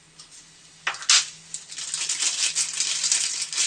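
A single sharp click a little over a second in, then steady rustling and crinkling of packaging as small accessories are taken out of the box.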